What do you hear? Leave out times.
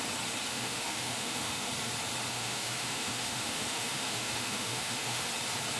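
Food processor running steadily with its chopping blade, roughly chopping cilantro.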